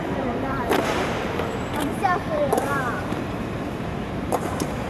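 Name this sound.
footsteps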